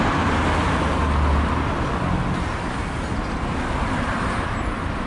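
City bus pulling in to a stop: a steady engine rumble and road noise, loudest in the first two seconds and easing a little as it slows.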